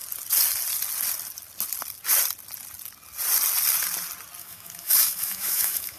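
Footsteps in boots crunching through dry leaf litter on a woodland floor, about one step a second, with a couple of sharp snaps.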